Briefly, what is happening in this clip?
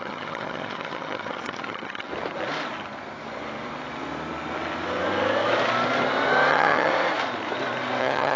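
On-board sound of a BMW K1200R's inline-four engine running under way with wind and road noise.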